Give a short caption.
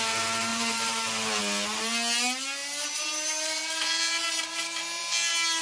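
Oscillating multi-tool plunge-cutting into pine tongue-and-groove wall paneling.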